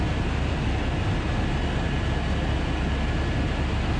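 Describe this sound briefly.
AS350 Écureuil helicopter in flight: steady rotor and turbine noise with a deep low hum and a faint thin whine above it.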